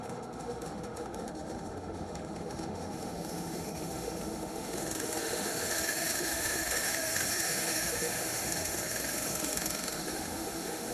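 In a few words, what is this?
drill press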